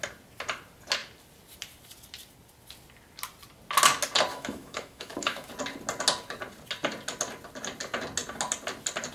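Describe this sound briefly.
Wheel bolts being run into the front hub to mount the wheel.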